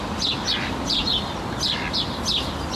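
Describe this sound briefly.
Small birds chirping continuously.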